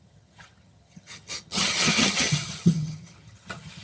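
A man noisily sipping thick coffee fluid gel from a glass: a hissing intake of air lasting about a second, starting a little under two seconds in, followed by a short low hum.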